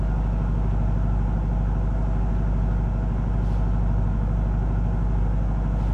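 A sailboat's engine running steadily, an even, unchanging engine sound.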